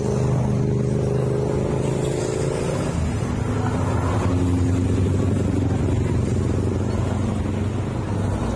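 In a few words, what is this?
car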